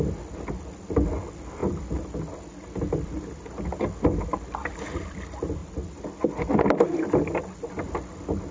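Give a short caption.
Sea water slapping and sloshing against a kayak hull, with irregular splashes and wind rumbling on the camera microphone.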